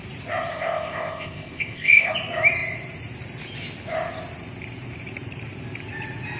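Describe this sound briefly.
Birds calling outdoors.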